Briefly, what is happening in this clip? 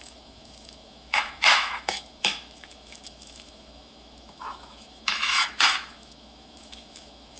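A metal spoon scraping and clinking against a glass baking dish while spreading thick, moist cornbread dressing.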